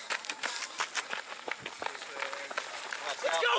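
Running footsteps of several cross-country runners on a gravel path: quick, irregular crunching steps. Near the end a man starts shouting.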